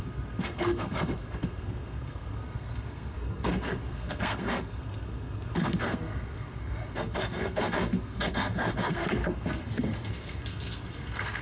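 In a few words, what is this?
hand saw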